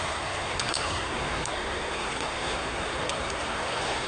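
Knife blade cutting into a wooden stick: a few faint, scattered clicks of the edge biting into the wood over a quiet background hiss.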